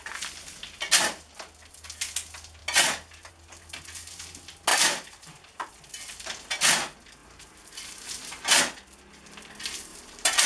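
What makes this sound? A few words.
shovel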